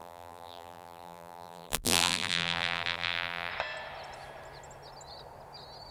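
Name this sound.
rifle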